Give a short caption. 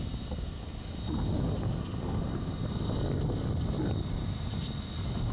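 Children's quad bikes with small engines buzzing as they ride along a dirt track, the sound swelling and fading as they go.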